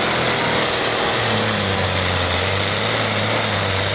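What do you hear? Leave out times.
John Deere 4320's six-cylinder diesel running hard under load as the tractor pulls a weight-transfer sled.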